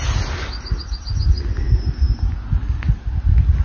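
Wind buffeting the microphone in a low, uneven rumble. About a second in, a small bird calls a quick run of about eight short, high notes.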